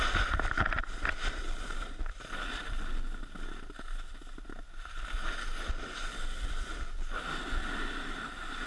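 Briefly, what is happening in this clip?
Snowboard sliding and carving over snow, a continuous hiss and scrape, mixed with wind buffeting the camera's microphone and scattered knocks from the board and the pole.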